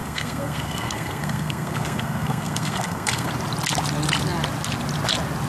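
Child's rubber rain boots stepping through shallow puddle water, a few faint sloshing splashes that come more often in the second half.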